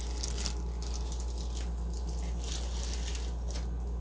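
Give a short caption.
Thin plastic glove crinkling and gloved fingers rustling in potting soil, in several short bouts, over a steady low hum.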